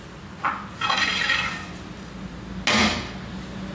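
A walking cane picked up from a wooden stage floor: a small click, a short scraping rustle, then one sharp knock of the cane on the floorboards near the end.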